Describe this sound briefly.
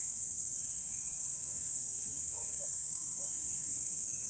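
A steady, high-pitched insect chorus trilling without a break, with scattered short bird chirps and calls over it.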